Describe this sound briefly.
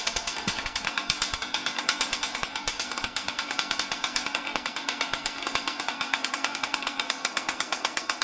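Yamaha YZ125 two-stroke single-cylinder dirt bike engine, just kick-started, running with the throttle blipped.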